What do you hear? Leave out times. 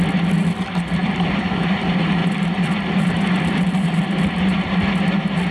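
Steady wind and road noise from a road bicycle riding at speed, picked up by a camera mounted on its handlebars, with a constant low hum under it.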